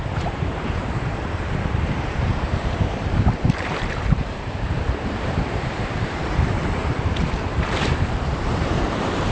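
Wind buffeting the microphone in gusts over the wash of sea waves, with a couple of brief hissing swells about three and a half and seven and a half seconds in.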